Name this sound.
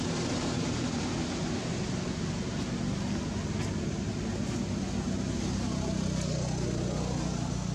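vehicle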